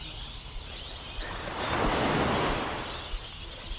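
A small wave breaking at the shoreline and washing up the sand: a soft rush that swells about halfway through and fades away.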